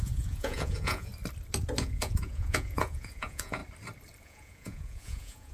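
Gritty scrapes and sharp clicking taps of mud mortar and cement blocks being worked by hand into a wall, thickest in the first three seconds, over a low rumble.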